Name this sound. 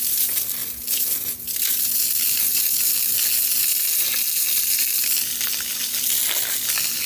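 hose spray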